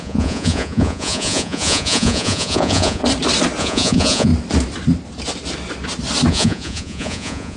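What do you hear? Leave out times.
Paper towel loaded with acrylic paint being rubbed lightly over watercolor paper in quick, irregular strokes, a soft scratchy rubbing to give the paint a textured finish.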